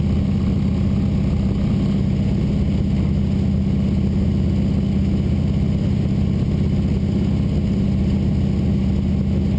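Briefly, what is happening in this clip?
Vehicle engine running steadily while driving, heard from a camera mounted on the vehicle.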